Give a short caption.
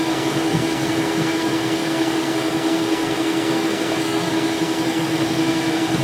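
Steady hum with one constant low tone inside the cockpit of a Cessna Citation Excel business jet as it taxis.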